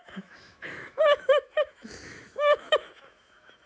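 A person laughing in short, high-pitched bursts: a rising vocal sound at the start, then a run of about three laughs and, a second later, two more.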